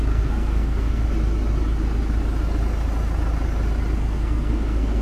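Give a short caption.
Hyundai Terracan SUV's engine idling steadily.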